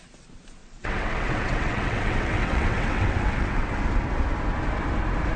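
Steady road and engine noise inside a moving car's cabin, starting suddenly about half a second in.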